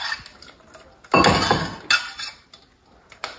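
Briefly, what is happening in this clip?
Metal spoon scraping and clinking against the inside of a stainless-steel saucepan as cooked pasta is scooped out.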